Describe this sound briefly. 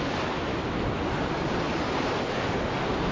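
Class III whitewater rapids rushing and churning steadily around a small inflatable raft, heard up close from the boat.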